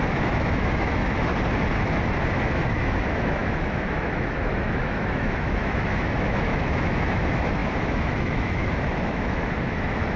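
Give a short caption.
Air rushing over the microphone of a keychain camera riding on a ParkZone Radian Pro RC glider in flight.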